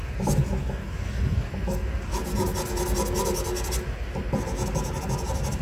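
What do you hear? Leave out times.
Faber-Castell pastel pencil hatching on charcoal paper: fast, scratchy back-and-forth strokes in runs broken by short pauses.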